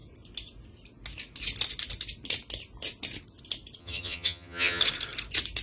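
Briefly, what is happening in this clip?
Small, uneven metallic clicks and light scrapes from the metal gears and parts of an electric airsoft gun's gearbox being handled.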